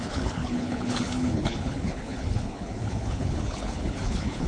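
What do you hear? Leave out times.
Jet ski engine running at speed through choppy water, with water noise and wind rumbling on the microphone.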